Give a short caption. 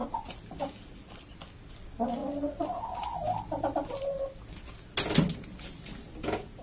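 Hens clucking faintly in several spells while pecking feed from a plastic feeder.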